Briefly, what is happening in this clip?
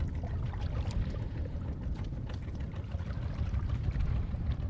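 A steady low rumble under light, wet clicks and rustling as hands pick small fish out of a fishing net on wet mud.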